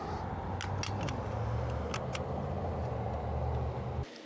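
A few sharp metallic clicks and taps, a metal antenna mounting bracket being handled and fitted, over a steady low rumble like distant traffic; the rumble cuts off abruptly near the end.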